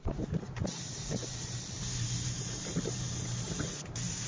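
TIG welding arc running steadily along a grille-shell seam: an even hiss with a steady low hum under it. The arc breaks off briefly near the end and strikes again; a few short clicks come before it starts.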